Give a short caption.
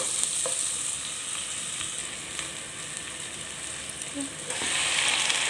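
Sliced red onion, diced tomato and garlic sizzling in oil in a non-stick pot, with a steady frying hiss. A spatula stirring through them scrapes and taps against the pan now and then.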